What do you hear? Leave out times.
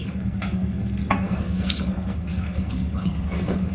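Spoons and chopsticks tapping and scraping against ceramic bowls and a shallow pan as two people eat, in short, irregular clicks, over a steady low hum.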